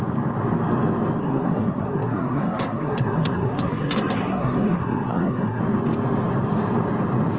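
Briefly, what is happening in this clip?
Steady road and tyre noise of a car driving along.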